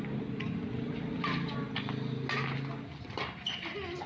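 Badminton rackets striking the shuttlecock in a rally: a run of sharp hits, the two loudest about a second and a half and two and a half seconds in, over a steady low hum.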